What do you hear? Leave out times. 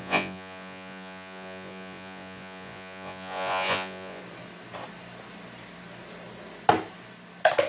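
Slime being pressed, squeezed and poked by hand on a tabletop.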